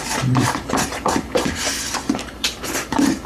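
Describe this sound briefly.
Chopsticks and a wooden spoon clicking and scraping against the inside of a cup-noodle container and a plate, an uneven run of sharp taps and scrapes.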